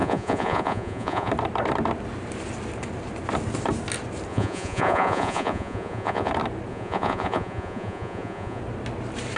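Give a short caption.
Plastic-gloved hands handling a plastic syringe of diamond polishing paste and a small polishing block. The sound is short clusters of light clicks, taps and plastic rustles.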